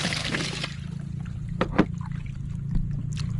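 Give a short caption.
Water splashed and sloshed by hand over a plastic toy dump truck's bed full of wet gravel, in surges that come and go, over a steady low hum.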